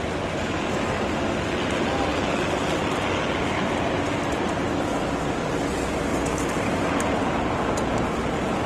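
Steady drone of distant motors under an even rushing noise, with no break or sudden event.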